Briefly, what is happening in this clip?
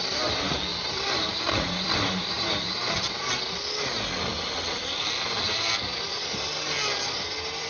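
Angle grinder with a hoof-trimming disc grinding a cow's hoof.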